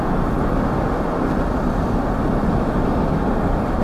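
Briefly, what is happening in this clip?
Steady rush of wind and road noise on a moving bicycle's camera, with city car traffic alongside. It is an even, low rushing sound with no distinct events.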